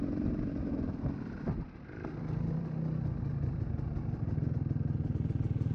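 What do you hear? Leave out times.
Dirt bike engine running throughout, its pitch rising and falling as the throttle is worked.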